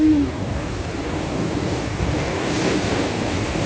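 Surf washing on the shore with wind buffeting the phone's microphone, the hiss swelling slightly near the end. A brief low tone sounds at the very start.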